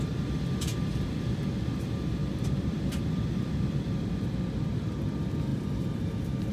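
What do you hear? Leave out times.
Steady jet airliner cabin noise, engine and airflow drone heard from a window seat during the descent. A faint steady whine runs over the low noise, with a few light ticks.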